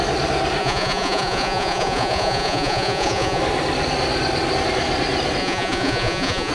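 Steady low rumble of a distant train out of sight, with a thin, steady high insect buzz over it.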